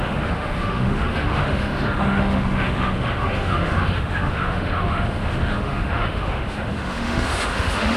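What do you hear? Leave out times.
Farm tractor engines running as wrecked banger cars are dragged off the track, with voices in the background. The sound changes abruptly a few times.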